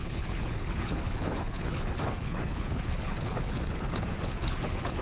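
Off-road motorcycle running, with a steady loud rumble of wind buffeting the camera microphone.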